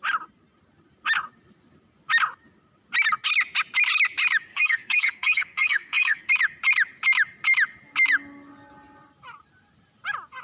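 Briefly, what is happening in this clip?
Grey francolin calling.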